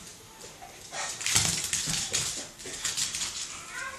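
A small dog's excited barks and yelps, several in quick succession from about a second in, as it chases a laser pointer dot.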